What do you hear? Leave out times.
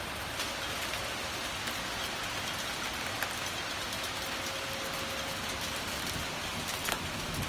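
Steady rain mixed with small hail: an even hiss.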